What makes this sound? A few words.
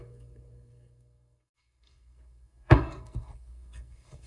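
handling noise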